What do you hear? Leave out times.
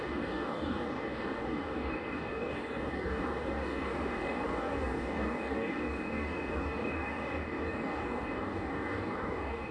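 Boeing 747SP's jet engines running at taxi idle: a steady rush with a high whine.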